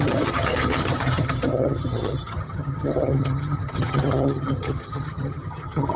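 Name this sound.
pigeon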